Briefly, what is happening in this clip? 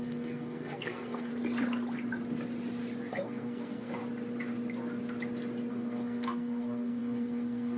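Small splashes and drips of shallow bath water as two hedgehogs paddle and walk in a tub, with scattered light clicks. A steady hum runs underneath.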